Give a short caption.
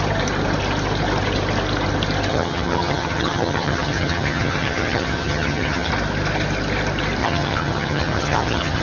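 Aquarium water trickling steadily, with a low steady hum underneath.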